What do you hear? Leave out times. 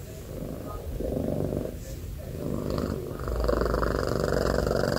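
Domestic kitten purring close to the microphone, in swells that rise and fall with each breath.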